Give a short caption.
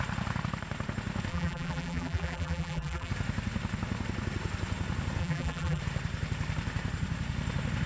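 Boeing CH-47F Chinook tandem-rotor helicopter hovering, its two rotors beating in a fast, steady, deep chop with a thin high whine over it.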